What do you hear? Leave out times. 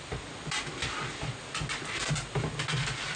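Light, irregular taps and clicks of two British Shorthair kittens' paws and claws on a wooden tabletop as they scamper and pounce at a feather wand toy.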